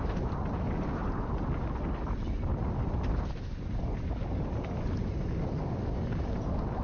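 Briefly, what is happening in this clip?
Mountain bike descending a trail at speed, heard through a GoPro: wind buffeting the microphone over the hum of tyres on dirt, with small knocks and rattles from the bumps.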